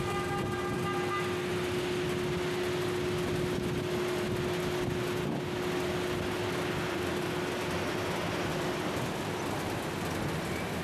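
Steady rush of wind and city traffic noise. A horn sounds briefly in the first two seconds, and a steady low hum runs underneath until it fades about eight or nine seconds in.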